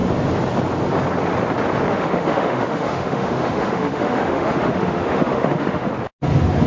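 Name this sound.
wind, engine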